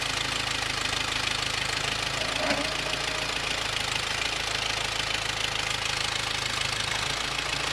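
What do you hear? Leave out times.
Tractor-loader backhoe's diesel engine running steadily while the bucket digs out a muddy trench.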